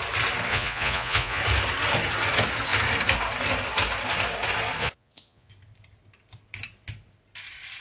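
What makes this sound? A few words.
toy train motor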